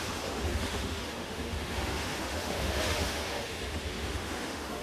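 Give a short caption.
Train rolling along rails.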